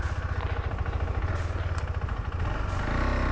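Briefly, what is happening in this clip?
KTM 390 Adventure's single-cylinder engine pulling the bike up a rocky off-road trail.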